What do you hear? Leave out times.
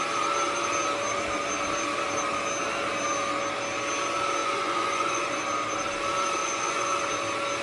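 Philips 3000 Series cordless stick vacuum (XC3131/01) running steadily while vacuuming a shag rug: a steady motor whine over rushing airflow.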